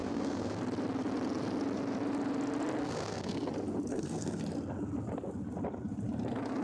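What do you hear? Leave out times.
Motorcycle engine running at low riding speed, with a steady low drone under a rush of wind noise.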